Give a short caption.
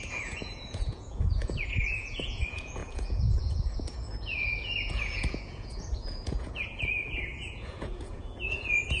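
Garden birds chirping and singing in short repeated phrases, with occasional soft thuds of a football being touched with the feet.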